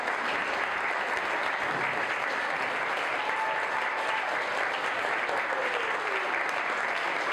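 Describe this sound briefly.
Audience applauding steadily as the performers enter and bow.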